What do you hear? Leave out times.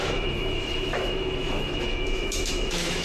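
Handling noise of plastic toilet parts on a tiled floor.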